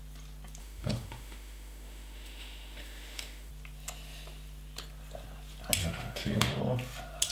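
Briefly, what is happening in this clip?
Loose plastic LEGO bricks clicking and rattling as a hand rummages through a pile of parts, with short irregular clicks throughout.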